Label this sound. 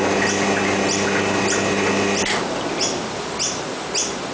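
espresso machine pump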